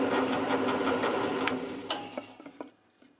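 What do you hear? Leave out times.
Drill press running with a 1-inch Forstner bit boring through a PVC pipe fitting.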